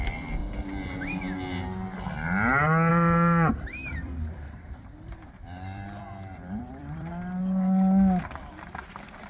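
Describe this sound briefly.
Herd of red Angus-type cows and calves bawling as they are driven along.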